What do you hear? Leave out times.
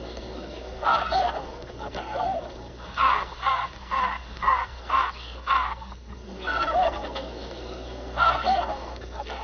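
Birds calling in groups of curving, pitched notes.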